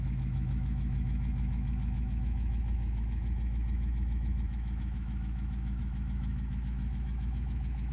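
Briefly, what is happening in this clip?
A 1957 Rambler Rebel's V8 engine idling steadily.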